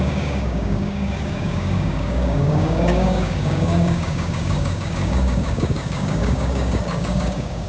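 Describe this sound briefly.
Modified drift cars' engines running in the yard and revved hard several times.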